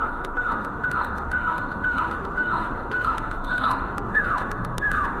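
A repeated animal call: short notes, each falling in pitch, about two a second, over a steady background hiss.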